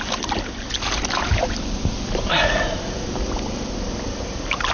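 Shallow river water sloshing and trickling around a common carp being held in the current for release, with a few small splashes and knocks.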